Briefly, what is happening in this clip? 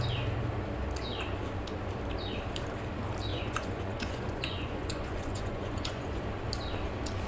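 Close-up eating sounds: chewing with wet mouth clicks and smacks as rice and mutton curry are eaten by hand.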